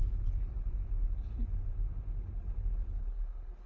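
Car driving, heard inside the cabin: a steady low rumble of road and engine noise.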